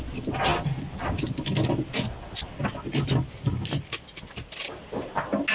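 Handling noise: irregular light knocks, clicks and scrapes as a wooden block held in bar clamps is shifted about on a lathe bed, with one louder clink near the end.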